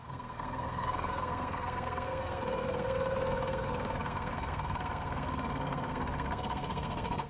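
Hydraulic press running as its ram forces a sheet-aluminium blank into a forming jig: a steady whine with a fast pulsing rattle that turns harsher about a third of the way in, then cuts off suddenly near the end.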